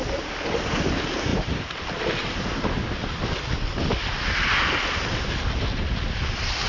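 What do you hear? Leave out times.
Wind buffeting the microphone of a camera carried by a skier moving downhill.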